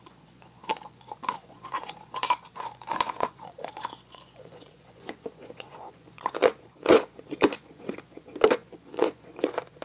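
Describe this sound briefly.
Someone chewing and biting crispy fried chicken drumsticks, with wet mouth clicks and bursts of crunching.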